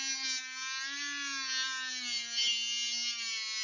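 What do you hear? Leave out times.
Handheld rotary tool with a small cut-off disc running at high speed, trimming off the excess end of the board.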